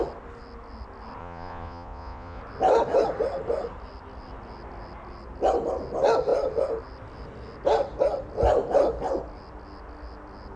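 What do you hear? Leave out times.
Kennel dogs barking in bouts of several quick barks.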